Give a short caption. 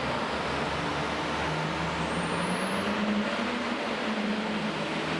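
Super Farm class John Deere pulling tractor's turbocharged diesel running wide open as it drags the weight-transfer sled.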